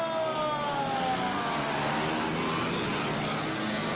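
A pack of racing dirt motorcycles accelerating away from a race start, their engines running together under hard throttle; one loud engine note slides slowly down in pitch over the first two seconds as the bikes pull away.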